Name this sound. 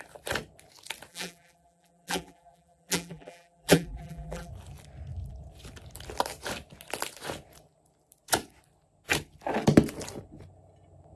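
slime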